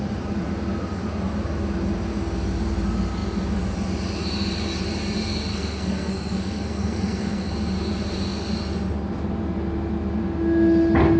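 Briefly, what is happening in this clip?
Mantsinen 95 hydraulic material handler working, its power unit humming steadily.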